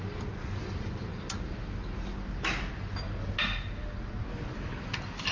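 About five sharp metallic clicks and clinks as parts of a Ford 10R80 transmission's CDF clutch drum are handled and fitted, over a steady low hum.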